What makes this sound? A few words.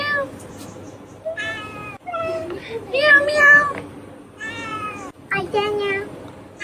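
cat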